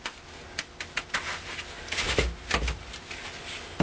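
A 20 mesh screen knocking and tapping against the rim of a plastic measuring pail as damp fireworks composition is worked through it: a scatter of irregular sharp clicks and taps. A louder knock comes about four seconds in as the screen is set down on the bench.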